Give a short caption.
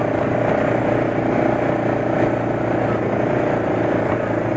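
ATV engine running steadily at a nearly constant pitch, heard close up from the quad being ridden, over a rushing haze of wind and tyres on a gravel trail.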